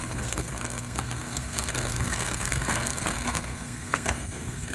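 Plastic bag of riced cauliflower crinkling as it is handled and emptied into a frying pan.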